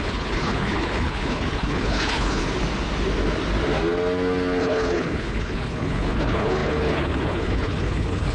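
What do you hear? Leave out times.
Small scooter engine running under a low wind rumble on the microphone.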